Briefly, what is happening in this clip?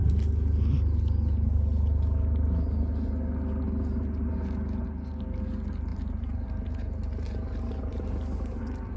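Cats eating, with small sharp clicks of dry kibble being crunched.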